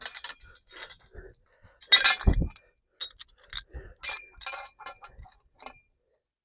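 Metal pole and the top-rail fitting of the coop frame clinking and knocking together as the pole is worked into place, a string of light metallic clicks with one louder knock about two seconds in. The pole seems too thick for the fitting.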